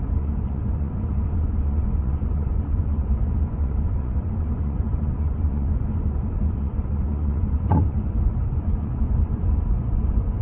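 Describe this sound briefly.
Steady low rumble of a car's engine and road noise heard from inside the cabin.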